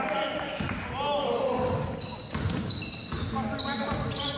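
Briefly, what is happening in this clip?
Indoor basketball game: the ball bouncing on the court floor, sneakers squeaking and players calling out, echoing in a large sports hall.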